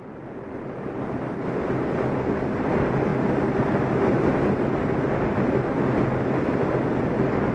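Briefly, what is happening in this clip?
A 50cc Booster scooter's engine running steadily under way, heard from the rider's position with wind buffeting the microphone.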